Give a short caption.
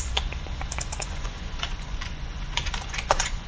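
Computer keyboard typing: scattered keystrokes in short runs.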